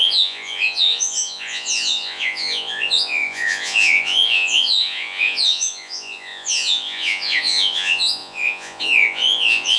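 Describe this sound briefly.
Great-billed seed finch (bicudo) singing: a long run of rapid, varied whistled notes with a few brief pauses, over a faint steady hum.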